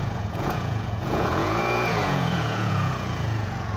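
Small motorcycle engine with a freshly serviced Tokaido carburettor, idling, then blipped once by hand at the carburettor's throttle lever about a second in: the revs climb quickly and drop straight back to idle. The quick rise and fall with no delay at small throttle is the sign of a carburettor set right, its pilot screw just reset to three turns out.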